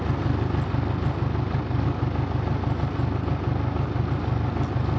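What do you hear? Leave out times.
Backhoe's diesel engine running steadily under hydraulic work while loading a log onto a sawmill, its pitch shifting abruptly several times.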